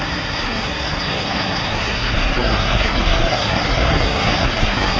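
Steady rushing of river water, slowly growing louder.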